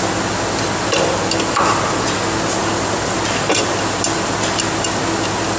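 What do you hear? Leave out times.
Hand tools clicking and clinking against metal in irregular single clicks while working on the engine-mount bolts.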